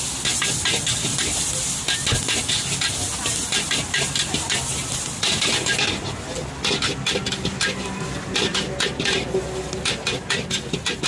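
Metal spatula scraping and clanking against a wok as vegetables and meat are stir-fried, with the food sizzling in the hot oil. The strokes come quick and irregular, and the sizzle thins about halfway through while the scraping grows busier.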